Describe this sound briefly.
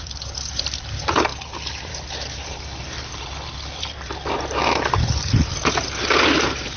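Tap water running and splashing over plastic toy vehicles onto concrete, with frequent short clicks and knocks of the plastic toys being handled and rinsed.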